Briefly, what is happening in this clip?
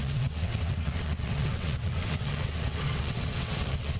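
Freight train cars rolling past: a steady rumble of steel wheels on the rails, with rattling from the cars.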